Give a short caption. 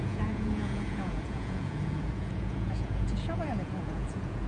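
Steady low rumble of a car's engine and road noise heard inside the cabin, with faint voices over it.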